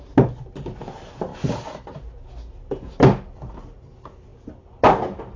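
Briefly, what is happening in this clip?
Cardboard trading-card box being handled and set about on a table: scattered light knocks and clicks, several sharper knocks spread through, and a couple of brief rustles of cardboard sliding.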